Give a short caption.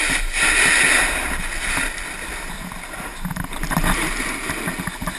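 Snowboard sliding and carving down packed, chopped-up snow.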